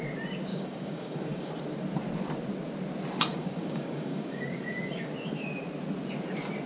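Birds giving a few short chirps over a steady low background noise, with one sharp click about three seconds in.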